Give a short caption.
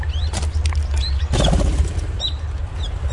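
Small songbirds, among them a brown-eared bulbul, bathing in a shallow tub of spring water. There are short bursts of splashing and wing fluttering.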